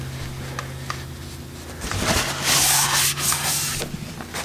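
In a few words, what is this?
cloth wiping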